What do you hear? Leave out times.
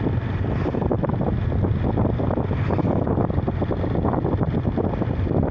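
Heavy, steady wind buffeting on the phone's microphone on a moving motorcycle, with the motorcycle's engine running underneath.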